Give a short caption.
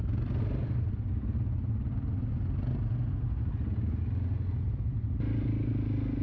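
ATV engine running steadily as the quad is ridden along a trail, with a strong low hum.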